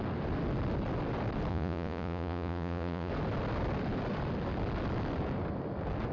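Snowmobile under way, its engine running steadily and loudly, mixed with heavy wind buffeting on the microphone.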